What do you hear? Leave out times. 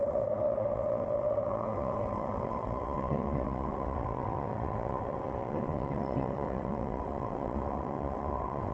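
Kawasaki C151 MRT train running between stations: steady rumble of wheels on track under a continuous traction-motor whine.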